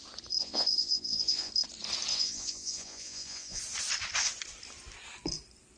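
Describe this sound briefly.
Shih Tzu–Bichon Frise mix dog chewing and mouthing a rubber chew toy.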